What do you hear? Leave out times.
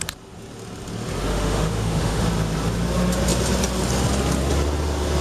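M151A2 military jeep's four-cylinder petrol engine running, heard from the front seat.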